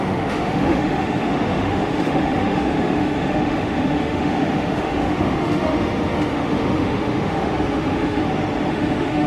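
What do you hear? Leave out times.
Running sound of a JR Central 313 series 1100-subseries electric train: a steady rumble of wheels on rail with a constant electrical hum, and a few faint knocks from the track.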